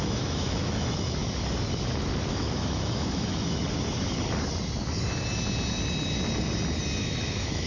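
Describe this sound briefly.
Zip-line ride.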